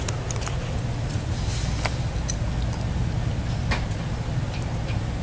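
A steady low hum with a few faint, sharp clicks scattered through it.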